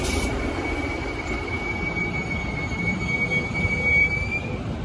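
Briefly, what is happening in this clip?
Steel wheels of Amtrak bi-level passenger cars rolling slowly past with a low rumble.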